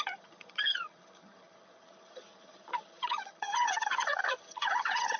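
High-pitched wordless vocalizing from a small child: short squeals and warbling sounds in several bursts, longest and loudest in the second half.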